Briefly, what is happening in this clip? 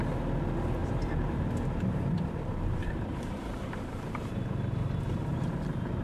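Car engine and road rumble heard from inside the cabin as the car creeps along a busy street, with motorbikes and street noise around it. Late on there is a brief high-pitched tone.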